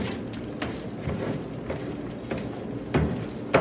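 A utensil stirring zucchini fritter batter in a mixing bowl: faint, irregular clicks and knocks against the bowl's side, about five or six in all.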